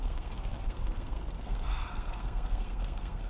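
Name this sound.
car interior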